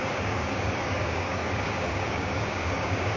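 Steady, even background hiss with no distinct sounds in it: outdoor ambient noise.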